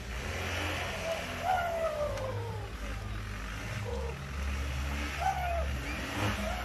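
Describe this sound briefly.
Engine of a modified off-road 4x4 revving under heavy load, its low rumble swelling and dropping as it claws up a steep dirt mound, with spectators' voices and shouts over it.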